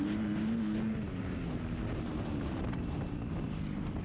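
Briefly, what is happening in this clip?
Motocross dirt bike engine being ridden hard, its pitch climbing and dropping again and again as the throttle is worked and gears change.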